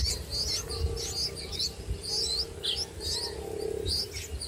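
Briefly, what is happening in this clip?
Songbird nestlings begging in the nest.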